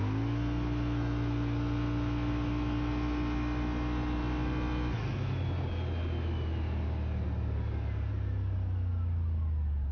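Yamaha Wolverine RMAX 1000's parallel-twin engine at full throttle in an acceleration run. It revs up quickly, holds one steady high pitch for several seconds as the CVT keeps engine speed constant, then falls gradually in pitch as the throttle comes off.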